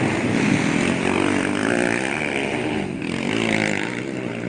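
Dirt bike engine revving up and down as the motorcycle passes, growing fainter as it moves away.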